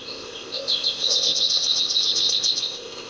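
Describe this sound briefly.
Songbird singing: a few short falling notes.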